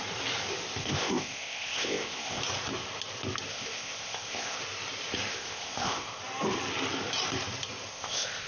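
Grated-carrot halwa being stirred and roasted in a metal pot with a spatula: steady frying sizzle with irregular scrapes and knocks of the spatula against the pot. The liquid has cooked off, so the halwa is at its dry roasting stage.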